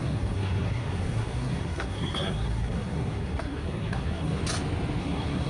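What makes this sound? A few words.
traffic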